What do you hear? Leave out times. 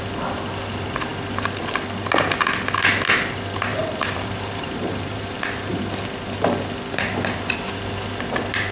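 A small stick scraping and chipping pressed powder out of a makeup compact: irregular scratches and sharp clicks, with a few quick clusters of scrapes.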